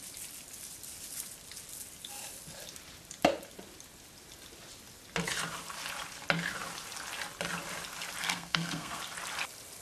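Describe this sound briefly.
Peanuts and garlic cloves frying in oil in a pan with a steady sizzle.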